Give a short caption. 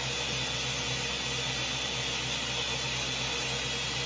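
Countertop blender motor running steadily as it blends a thick breadfruit drink mixture.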